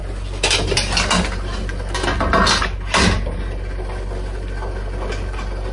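A handful of metal clicks and clanks as the speckled enamel water bath canner is opened and its wire jar rack is lifted against the pot, the sharpest knock about three seconds in. After that only a steady low hum.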